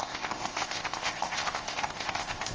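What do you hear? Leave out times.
Hoofbeats of a gaited mountain-horse mare moving at a smooth, even gait on a gravel path.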